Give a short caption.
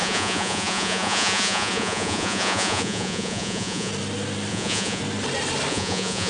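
Caterpillar demolition excavator's diesel engine running with a steady drone.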